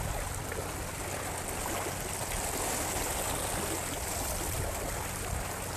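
Steady outdoor water noise with a low wind rumble on the microphone, and a few faint clicks from handling a spinning rod and reel.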